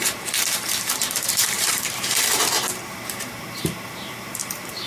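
A thin clear plastic bag crinkling and rustling as it is pulled open by hand for about three seconds. A light knock follows near the four-second mark, as the small metal screws tip out into a palm.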